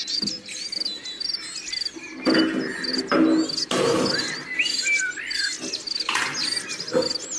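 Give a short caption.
A cricket chirps steadily in an even high-pitched pulse, with birds chirping at intervals and a few short knocks and clatters of kitchen handling.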